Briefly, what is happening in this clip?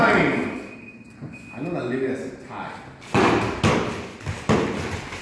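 Taekwondo sparring: kicks thudding against padded chest protectors and bare feet slapping the foam mat, with several sharp thuds.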